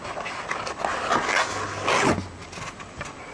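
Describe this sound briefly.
Paper and cardboard packaging being handled: an instruction sheet rustling and scraping as it is lifted out of a box.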